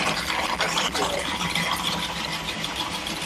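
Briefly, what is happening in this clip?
Anchor chain paying out over the bow roller through the windlass as the anchor is dropped in about ten metres of water: a steady rattle.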